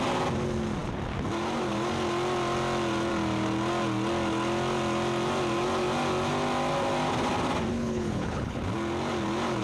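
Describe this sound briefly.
Dirt late model race car's V8 engine at full throttle, heard from inside the cockpit.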